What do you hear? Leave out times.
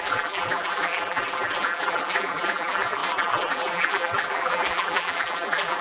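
Audience applauding steadily, a dense, even clapping without breaks.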